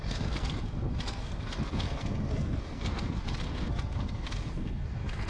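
Wind buffeting the microphone on a fast downhill mountain bike descent, with the tyres rolling over dirt and loose stones and frequent clacks and rattles from the bike.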